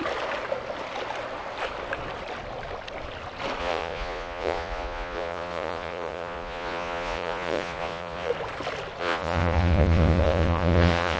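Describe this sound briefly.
Small sea waves washing and lapping against granite breakwater rocks, with scattered small clicks and knocks.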